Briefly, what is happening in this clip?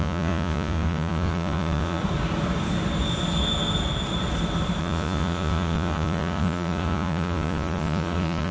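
Class 350 Desiro electric multiple unit running slowly along the platform, a steady rumble of wheels and motors with a steady hum.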